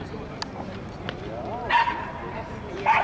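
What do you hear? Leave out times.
A dog barking: about nine short, sharp barks in uneven groups, over a background murmur of voices.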